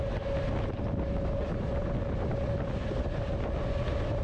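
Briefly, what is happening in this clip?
MEMU electric passenger train running along the line, with a steady whine slowly rising in pitch as it picks up speed and scattered clicks from the wheels over rail joints.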